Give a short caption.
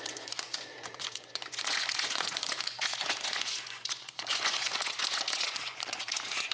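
Silver foil wrapper of a sealed trading-card pack crinkling and crackling in long stretches as hands handle it and work at getting it open.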